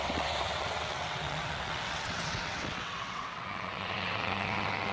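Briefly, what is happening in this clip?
Scania trucks pulling away and passing. The engine note climbs, drops and climbs again at each gear change as they accelerate, with tyre noise from passing traffic.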